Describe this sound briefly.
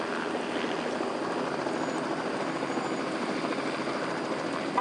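Steady engine noise mixed with outdoor wind noise.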